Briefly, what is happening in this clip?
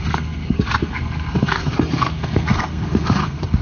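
A horse cantering around a jumping course: hoofbeats on the arena footing.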